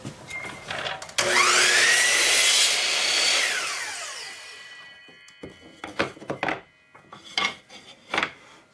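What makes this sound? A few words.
miter saw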